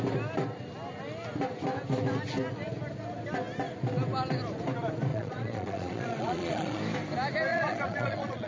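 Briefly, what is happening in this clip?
Crowd of many people talking and calling out over one another, with no single clear voice.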